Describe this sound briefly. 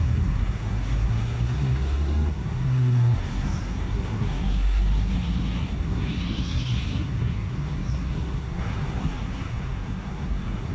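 Busy road traffic with buses' engines idling and pulling away among passing cars.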